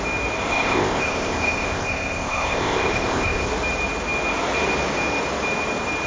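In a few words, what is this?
rowing machine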